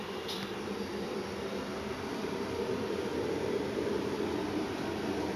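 Cremation furnace running: a steady, loud rushing of its burners and air blower, slowly growing louder.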